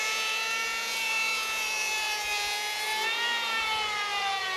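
Electric hand planer running while planing a heavy timber block: a steady motor whine whose pitch sags as the blades cut, jumps back up about three seconds in, then sags again near the end.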